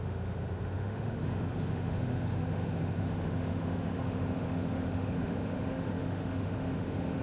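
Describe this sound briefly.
Detroit Diesel Series 60 inline-six of an MCI D4000 coach idling steadily with the bus stopped.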